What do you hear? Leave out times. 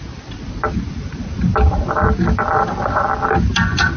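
Pliers clinking and scraping on a drum brake's hold-down spring, cap and pin as they are pressed onto a brake shoe: irregular small metal clicks and rattles.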